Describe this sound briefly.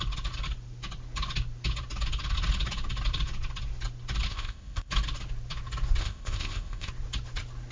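Typing on a computer keyboard.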